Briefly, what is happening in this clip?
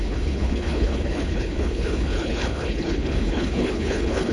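Freight train cars rolling past, a steady low rumble with the wheels clicking over rail joints.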